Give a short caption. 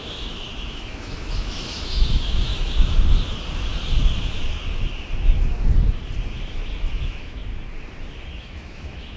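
A chorus of birds chirping over one another, with wind rumbling on the microphone, swelling and easing.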